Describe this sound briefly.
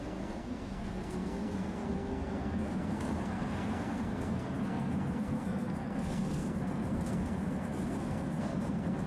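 Electric tram running on its rails, heard from inside the car.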